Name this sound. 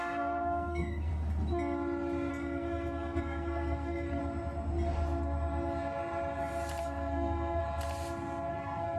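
train horn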